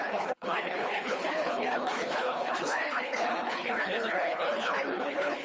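Dinner-table chatter: many people talking at once in overlapping conversations, with no single voice standing out.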